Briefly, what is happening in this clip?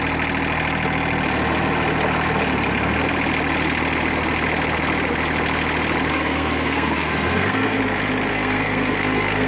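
John Deere 1025R subcompact tractor's three-cylinder Yanmar diesel running steadily with the PTO engaged, driving a front-mounted snowblower.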